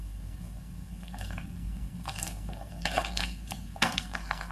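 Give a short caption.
Thin plastic bag of slime crinkling in the hand in short irregular bursts as it is squeezed and emptied.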